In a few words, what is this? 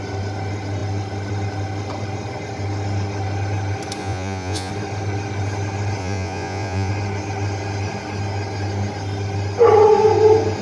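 stand mixer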